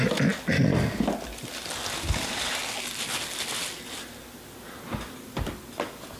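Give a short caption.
Cellophane shrink-wrap crinkling as it is torn and pulled off a trading-card box.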